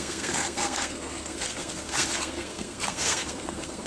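Paper towel rustling and rubbing against a wet inkjet printer cartridge as it is wiped dry, in a few brief, faint rustles.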